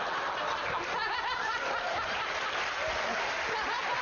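Studio audience laughing and applauding, a steady wash of clapping with scattered laughing voices.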